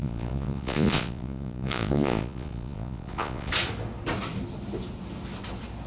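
A handful of sharp knocks and clacks, the loudest about two seconds in, over a low rumble of distant thunder that fades away.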